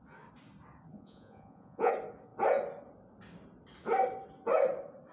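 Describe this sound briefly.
Dog barking.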